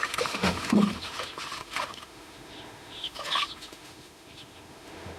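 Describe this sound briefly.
Water poured from a plastic jerrycan into a metal pot and later into a steel bowl, with a few sharp knocks of the vessels. Hens cluck in the background.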